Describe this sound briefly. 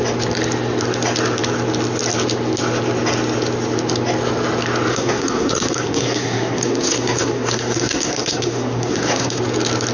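Number two pencil scratching in short, irregular strokes over tracing paper laid on fabric, redrawing lines to transfer the graphite on the paper's back by pressure.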